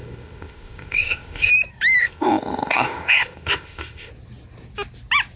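Nine-day-old Cavalier King Charles Spaniel puppies squeaking and whimpering as they stir: a run of short, high-pitched squeals that rise and fall in pitch, starting about a second in, with one brief rougher noise in the middle.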